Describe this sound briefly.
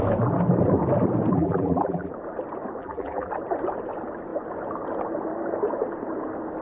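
Muffled underwater sound of a scuba dive: gurgling and rumbling, dull and cut off in the highs.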